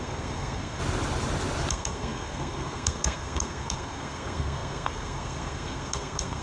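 Sparse, sharp clicks of laptop keys being pressed against a quiet room: a pair about two seconds in, four more over the next two seconds, and another pair near the end.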